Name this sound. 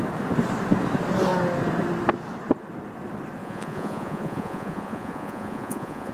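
car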